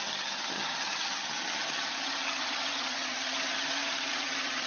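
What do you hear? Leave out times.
Ford 8210 tractor's six-cylinder diesel engine running steadily while pulling a plough, growing louder as it comes close and passes.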